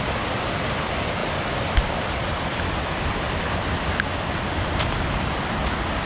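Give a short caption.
Steady rushing of running water from a rainforest creek.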